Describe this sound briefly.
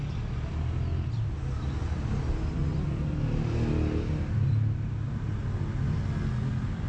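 Street traffic: vehicle engines running and passing, with a steady low rumble and no pauses.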